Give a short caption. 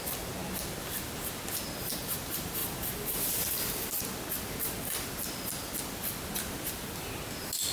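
Paintbrush bristles brushing dust from an open laptop chassis.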